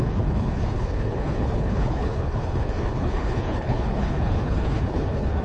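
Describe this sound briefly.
Jeep Trailhawk SUV driving at steady speed on a cleared road: constant tyre and road noise with a low engine hum.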